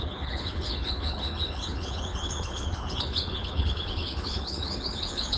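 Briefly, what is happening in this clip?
Splendid parakeets (scarlet-chested parrots) twittering: a continuous run of quick, high chirping phrases over a steady low hum.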